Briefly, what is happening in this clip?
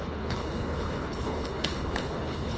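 Tarot cards being handled and shuffled on a table: a few short, sharp clicks of card edges.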